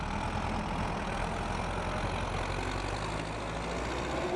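Zetor 7745 tractor's four-cylinder diesel engine running steadily under load while pulling a mounted plough through the soil.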